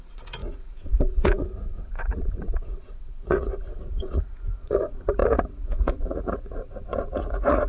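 Scattered knocks, clicks and scrapes of objects being handled on a workbench, the sharpest knock about one and a half seconds in.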